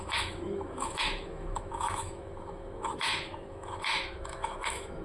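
Kitchen knife chopping through pieces of fresh coconut onto a wooden chopping board: about six sharp knocks, roughly one a second, with a few lighter taps between.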